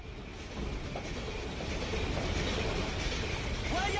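U-boat engine-room din from a film soundtrack: the submarine's diesel engines running with a dense, clattering noise that grows louder over the first two seconds, as the compartment is entered, then holds steady.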